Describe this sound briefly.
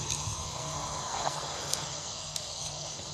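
Crickets and other insects chirring steadily in the grass. A few sharp clicks and light rattles come from a plastic standoff insulator and steel hot wire being handled on a fence post.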